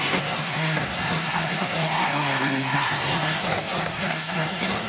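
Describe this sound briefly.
Semi-truck diesel engines revving hard at the drag-strip start line, with the pitch dipping and rising and a high whistle above.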